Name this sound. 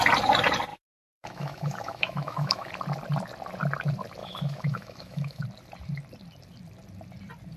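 simmering curry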